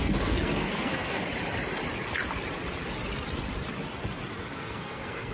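Shallow stream water running over a stone ford, a steady rushing that gradually fades away.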